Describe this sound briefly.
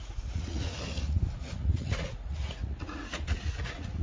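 Plastic snow shovels scraping and pushing snow across a driveway in short, irregular strokes, with wind rumbling on the microphone.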